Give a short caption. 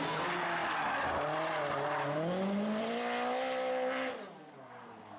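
Group B rally car engines at full throttle, their pitch climbing through the gears and dropping at each shift, in several short clips cut together.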